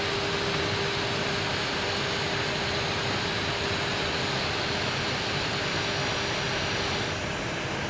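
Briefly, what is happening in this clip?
Steady flight-deck noise of an Airbus A319 in descent: the even rush of air and air-conditioning around the cockpit.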